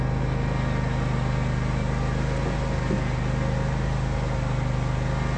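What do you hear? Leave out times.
Simplicity 16 hp lawn tractor engine running steadily under load as the tractor drags a chained log, a loud, even drone.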